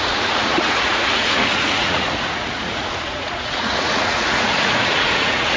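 Small sea waves breaking and washing up the sand at the shoreline: a steady rushing surf that eases briefly near the middle and swells again.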